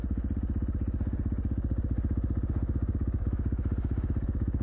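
Dirt bike engine running steadily at low revs, a fast, even chugging pulse with no revving up or down.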